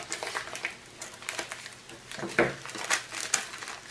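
Plastic mailer bag crinkling as it is snipped open with scissors and handled, a run of irregular sharp crinkles with a louder one about two and a half seconds in.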